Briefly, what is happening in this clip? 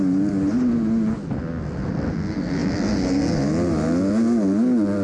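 Motocross bike's four-stroke engine, heard close up from the onboard camera, revving up and down continuously as the rider works the throttle through the corners and jumps of a dirt track.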